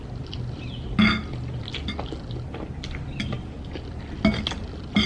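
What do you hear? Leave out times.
A metal fork clinking and scraping against a ceramic plate as noodles are picked up, with chewing in between. There are scattered sharp clinks, about eight strong ones spread out.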